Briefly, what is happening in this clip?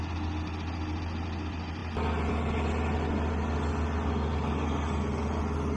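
Diesel tractor engine running steadily while pulling a Gehl 2365 mower conditioner through hay.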